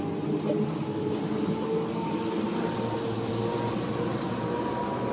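A small motorboat's engine running steadily under way, with the rushing of wind and choppy water, heard from inside the wheelhouse.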